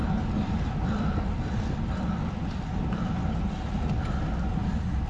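Steady low rumble of wind and road noise on the microphone of a camera riding along on a road bike.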